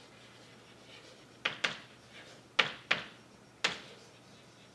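Chalk writing on a blackboard: about five sharp taps of the chalk striking the board, with faint scratching between them.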